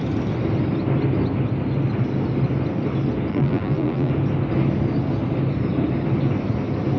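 Tugboat's engine running steadily under way, a constant low drone with an even rushing noise over it.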